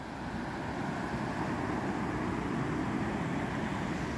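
Ocean surf: big waves breaking and washing up a sandy beach in a steady rush that swells about a second in.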